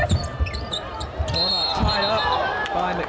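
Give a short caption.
A basketball being dribbled on a hardwood court during live play, its bounces heard as repeated low knocks, over a steady bed of players' and crowd voices in an arena.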